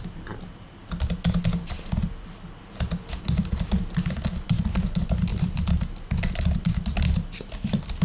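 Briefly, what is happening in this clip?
Typing on a computer keyboard: a quick, irregular run of key clicks.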